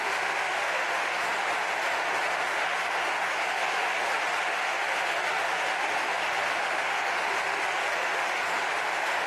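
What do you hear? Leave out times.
Audience applauding, a steady and sustained round of clapping that does not let up.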